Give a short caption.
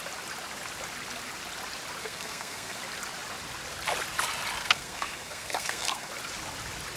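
Water splashing and trickling in irregular small splashes over a steady hiss, as feet skim a still loch's surface.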